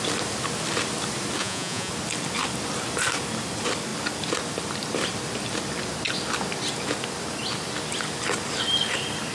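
Close-up chewing and biting of food, with irregular crisp crunches and wet clicks from the mouth.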